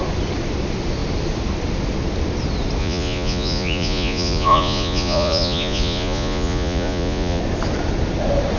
Soundscapes > Nature
dog, birds and forest ambience